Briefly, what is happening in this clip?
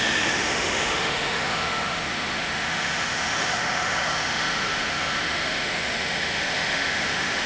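Tractor engine running steadily.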